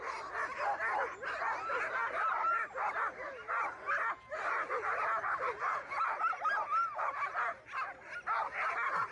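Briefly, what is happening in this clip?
A chorus of many sled dogs barking, yipping and whining at once, without a break: harnessed teams excited as they wait to run.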